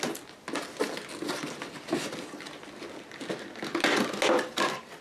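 Tape being peeled off a cardboard box, with crinkly tearing and scraping and a few louder sharp rips about four seconds in.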